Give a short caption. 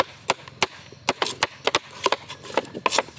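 Chef's knife chopping bottle gourd on a wooden cutting board.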